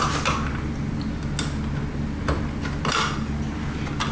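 The electrical junction box cover on an LG dishwasher being gripped and worked loose by hand, giving a handful of scattered sharp clicks and rattles, the loudest about three seconds in, over a low steady hum.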